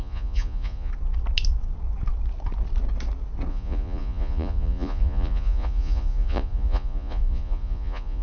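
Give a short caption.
Close-miked biting and chewing of pressed edible chalk, with many small crackles and clicks throughout. The chalk is very soft and mushy and sticks to the teeth.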